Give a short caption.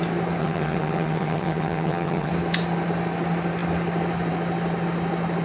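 Steady hum and hiss of an electric fan running.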